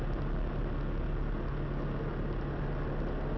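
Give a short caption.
Washington Metro train running, heard from on board.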